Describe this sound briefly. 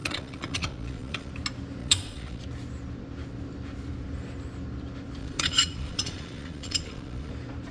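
Metal hand tools, a wrench, a ratchet and a hex key, clinking and clicking against the tractor's brake fittings at irregular moments, with quick runs of clicks later on. A steady low hum sits underneath.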